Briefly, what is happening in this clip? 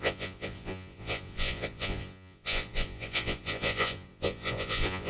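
Popcorn kernels popping in ghee in a covered pan.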